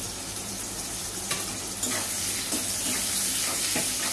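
Chopped onion and tomato sizzling in hot mustard oil in a steel kadai, with a few scrapes and knocks of the metal spatula as the mixture is stirred. The sizzle grows louder about two seconds in.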